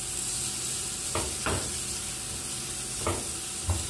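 Chopped capsicum, onion, tomato and grated carrot sizzling in melted butter in a nonstick frying pan while a silicone spatula stirs them, with four short knocks of the spatula against the pan. The vegetables are being sautéed to soften them.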